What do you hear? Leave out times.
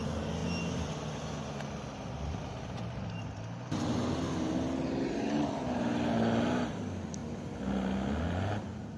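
Off-road 4x4 pickup engines straining through deep snow, in a run of clips that cut from one truck to the next.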